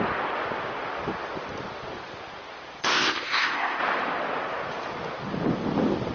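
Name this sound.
gunshot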